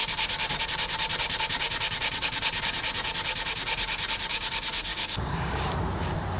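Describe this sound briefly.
Hand wet-sanding with 220-grit sandpaper, rubbing wipe-on polyurethane into the finger joints of a wooden box.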